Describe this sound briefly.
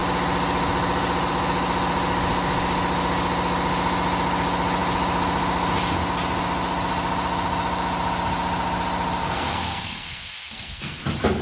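Pneumatic sport-gel pouch filling and sealing machine running with a steady pitched hum.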